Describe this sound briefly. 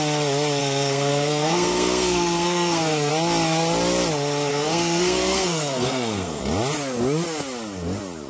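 Two-stroke gas chainsaw running at high revs while cutting through a tree trunk, its engine pitch wavering as the chain loads up in the wood.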